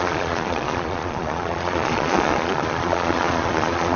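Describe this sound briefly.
Lake Superior waves washing and splashing against shoreline rock.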